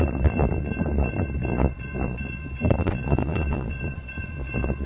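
Railroad grade-crossing warning bell ringing for an approaching freight train: steady high tones with repeated strikes, over a heavy low rumble.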